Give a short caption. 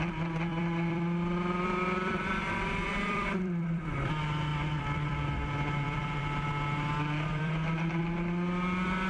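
Racing go-kart engine heard from on board, running hard.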